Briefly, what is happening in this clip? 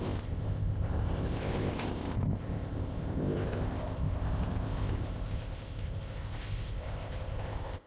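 Wind rushing over the camera microphone during a fast ski descent, a loud steady rush with skis running over firm, wind-rippled snow underneath.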